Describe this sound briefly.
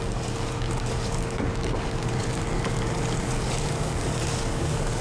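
Food sizzling and crackling on a hot round toast griddle, with the rustle of shredded cabbage being piled on by a plastic-gloved hand over a steady low kitchen hum.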